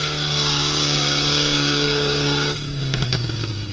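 A UAZ 4x4's engine running hard under load as it churns through deep mud, holding a steady note. Near the end the note drops, and a few sharp knocks follow.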